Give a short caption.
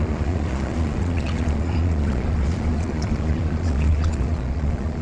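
Steady rushing noise of swimming-pool water lapping right at the microphone, with wind on the microphone, and a few faint ticks.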